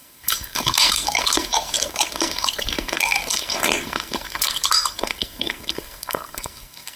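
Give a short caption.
Thin clear plastic crinkling and crunching as fingers work it, in two long crackly stretches, with a few sharp plastic clicks between them.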